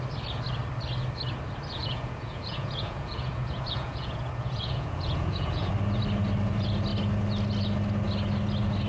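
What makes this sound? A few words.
diesel locomotive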